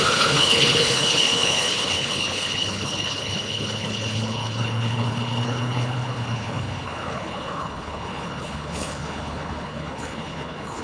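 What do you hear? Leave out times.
South Western Railway electric multiple-unit trains running through the station, with a steady multi-toned whine of traction motors over the rumble of wheels on rail.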